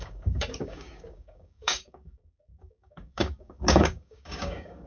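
Hand tools knocked and set down on a workbench: a handful of short, sharp knocks and clunks, the loudest about four seconds in.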